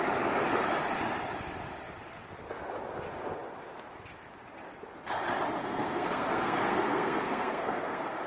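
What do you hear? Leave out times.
Ocean surf breaking and washing up the sand, with wind buffeting the microphone. The wash swells, fades.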